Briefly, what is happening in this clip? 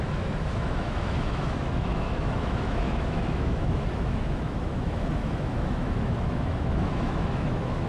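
Wind buffeting the microphone while riding a bicycle, a steady low rumble.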